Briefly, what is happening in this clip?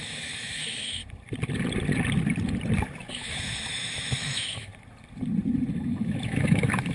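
Scuba diver breathing through a regulator, heard through a GoPro's underwater housing.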